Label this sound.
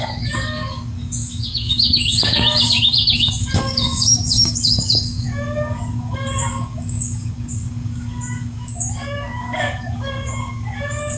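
chicken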